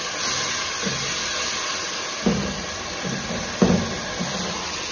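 Chicken in tomato sauce sizzling in a cooking pot, a steady hiss, with a few soft knocks about two and three and a half seconds in.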